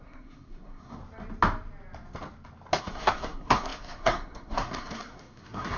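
Trading-card boxes and wrappers being handled: a run of sharp taps, knocks and crinkles that starts about one and a half seconds in and is busiest in the second half.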